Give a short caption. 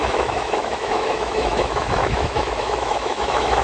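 Passenger train running, heard from on board a coach: a steady rumble of wheels on the track.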